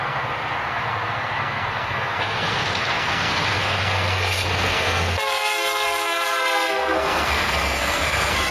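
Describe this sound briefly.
Union Pacific freight train approaching and passing, its diesel locomotives rumbling.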